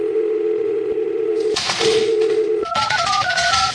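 Landline telephone dial tone, a steady two-note hum with a brief break about two seconds in, then a quick run of about six touch-tone keypad beeps as a number is dialed near the end.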